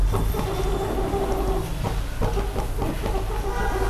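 A chicken clucking in the background, a few short held calls, over a steady low hum.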